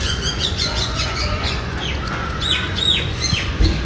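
Small birds chirping: a quick run of short, high chirps, with a few arched, falling calls about three seconds in.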